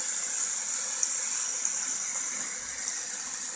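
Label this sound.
water tap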